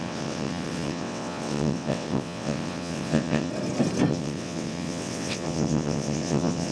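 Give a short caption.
PCC streetcar rolling toward and past on its track: a steady rumble of wheels on rail that grows louder as it nears, with a few sharp clicks along the way.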